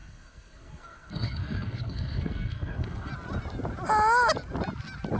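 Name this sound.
geese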